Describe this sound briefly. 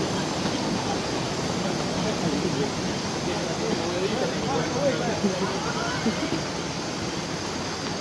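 A loud, steady rushing noise with no rhythm or breaks, like running water or a dense chorus of night insects.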